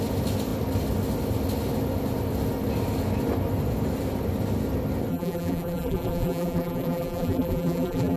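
Steady drone of factory machinery in a large steel workshop hall, with a constant low hum under a wide rushing noise.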